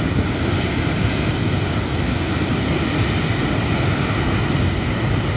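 Waterfall rushing steadily, a constant wash of falling water over rock.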